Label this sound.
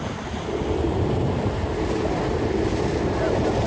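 boat engine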